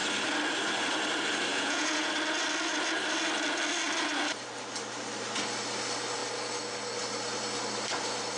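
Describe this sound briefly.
Clausing metal lathe running while a large taper-shank twist drill cuts into aluminum stock: a steady motor hum under a dense cutting noise.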